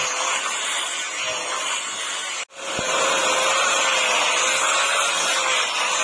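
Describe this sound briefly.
Handheld angle grinder with a sanding disc running, sanding a wooden knife handle.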